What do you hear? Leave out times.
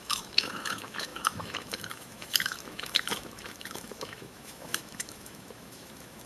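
Close-miked biting and chewing of rotisserie chicken.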